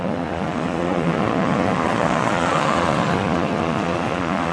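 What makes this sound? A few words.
jet engine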